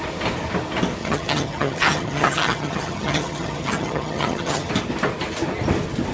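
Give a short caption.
A 1959 Gotha T57 tramcar running along the track, heard from inside the driver's cab. There is a steady running noise with a whine that rises and falls in pitch, and wheels clicking and knocking over the rails.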